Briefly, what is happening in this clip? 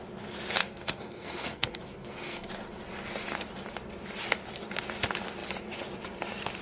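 Paper banknotes being handled.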